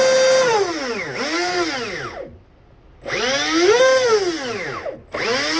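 TP Power 4050 2300 kV brushless boat motor spun up on the bench, its whine rising and falling with the throttle: held high at first, then spinning down, two short blips that each wind down and stop, and a final run-up held high near the end. It runs smoothly, which the owner calls good.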